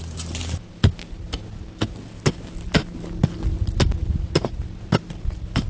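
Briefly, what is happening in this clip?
Hand tools striking earth and soft rock while a cave is dug out.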